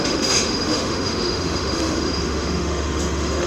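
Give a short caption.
Metro-North electric commuter train rolling slowly to a stop along the platform.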